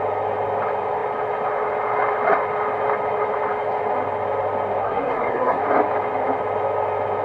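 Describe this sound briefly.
Metal lathe running steadily with a constant whine and hum while the cutting tool turns down a brass bar.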